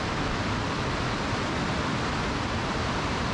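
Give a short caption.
Mountain river rushing: a steady, unbroken noise of fast-flowing water.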